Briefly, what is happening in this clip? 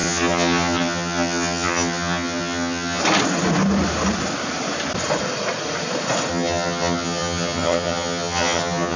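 CAT 320D hydraulic excavator working in rock: its diesel engine drones steadily under load, with scattered clanks and knocks of stone against the steel bucket and tracks.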